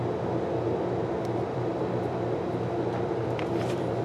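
A steady low room hum, like a fan or air conditioner running, with a few faint light clicks of sticker sheets and paper being handled, mostly near the end.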